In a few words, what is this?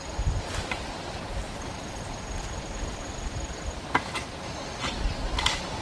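hoe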